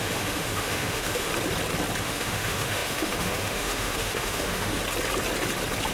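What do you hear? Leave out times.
Shallow stream running over stones between shelves of ice, a steady trickling flow of water.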